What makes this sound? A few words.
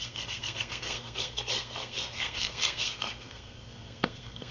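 glue bottle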